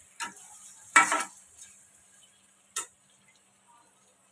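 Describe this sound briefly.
Slotted plastic turner stirring and scraping paneer cubes, onion and capsicum around a frying pan, with a few knocks against the pan.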